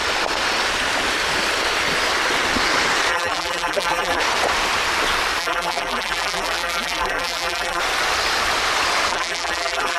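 Shallow river running over stones and gravel, a steady rushing of water through small riffles, with a few brief clicks.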